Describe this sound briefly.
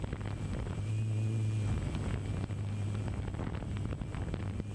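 Multirotor drone's electric motors and propellers running steadily in flight.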